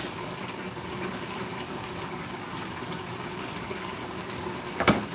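A hot frying pan of fish and vegetables in sauce sizzling and bubbling steadily with the heat just turned off, and one sharp clink against the pan about five seconds in.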